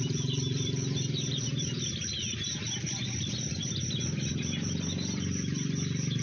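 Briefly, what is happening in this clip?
Small caged songbird twittering softly in quick, scratchy notes (ngeririk), over a steady high-pitched pulsing trill.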